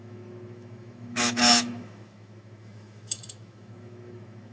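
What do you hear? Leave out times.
Bench demagnetizer running with a steady low hum while a steel AR-15 firing pin is passed over it to remove a strong residual magnetic charge.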